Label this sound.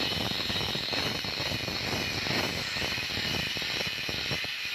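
angle grinder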